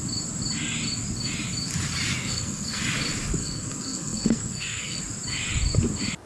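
Outdoor insect chorus: a steady high trill with a second chirp pulsing about three times a second. Two short thumps come in the second half, the first the loudest, and the sound cuts off abruptly about six seconds in.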